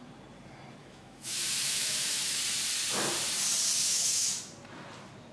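A loud steady hiss that starts suddenly, lasts about three seconds, turns sharper near the end and then dies away.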